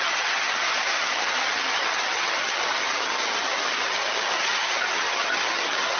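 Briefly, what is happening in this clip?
Steady rushing-water noise, an even hiss with little low end and no change in level.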